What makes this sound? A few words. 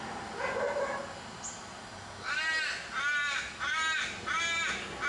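crow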